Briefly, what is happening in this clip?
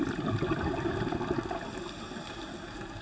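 Scuba diver's regulator breathing underwater.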